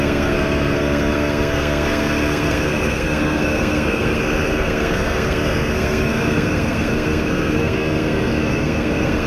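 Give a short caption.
BSA Bantam's two-stroke single-cylinder engine running steadily at road speed under a headwind, with wind noise on the microphone.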